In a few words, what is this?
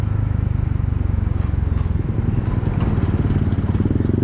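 scooter engine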